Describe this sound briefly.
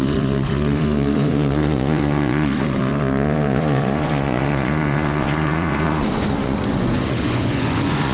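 Grass kart engine running hard under racing, heard from on board. Its pitch climbs and drops back several times as the throttle opens and eases.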